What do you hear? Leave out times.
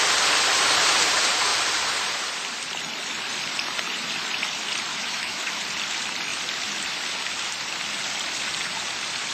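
Heavy rain falling in a steady, dense hiss.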